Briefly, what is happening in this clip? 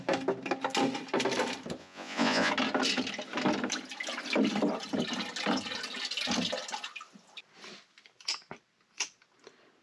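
Water sloshing, splashing and dripping as a submersible sink pump is lifted out of its water-filled plastic basin, mixed with irregular knocks and clatter from the pump and basin.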